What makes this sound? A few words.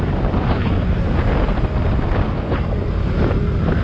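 wind noise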